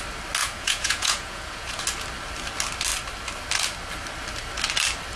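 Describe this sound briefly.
3x3 Rubik's cube being turned in quick, irregular clicking snaps of its layers.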